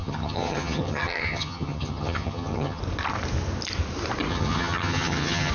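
Close-miked wet chewing and mouth sounds of someone eating small khinkali dumplings in cream sauce: a bite at the start, then chewing with many quick, sharp wet clicks.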